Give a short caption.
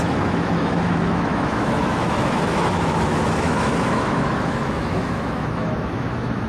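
Road traffic: cars driving past steadily.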